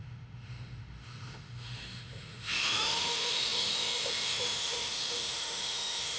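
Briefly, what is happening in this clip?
Corded electric drill spinning a homemade Kentucky flap sander, an abrasive strip wound on a slotted rod, used to sand a part.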